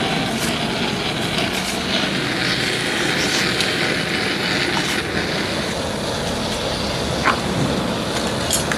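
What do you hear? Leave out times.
A steady low rumble throughout.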